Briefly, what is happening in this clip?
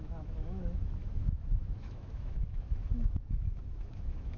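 Wind buffeting the microphone: a low rumble that rises and falls unevenly, with faint voices in the background.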